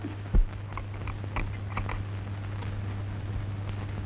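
A soft thump about half a second in, then a few light clicks and knocks as a vacuum flask is handled on a table set with glasses, over a steady low hum.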